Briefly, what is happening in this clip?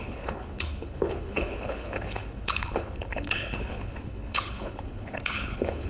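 Close-miked chewing of juicy citrus fruit.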